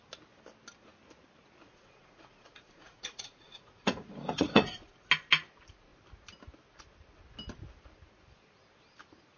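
Metal chopsticks clinking and tapping against bowls and dishes while eating: scattered light clicks, with a cluster of louder clatter about three and a half to five and a half seconds in.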